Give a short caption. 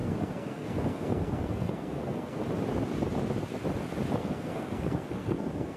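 Wind buffeting the microphone over the steady wash of small waves breaking on a sandy beach.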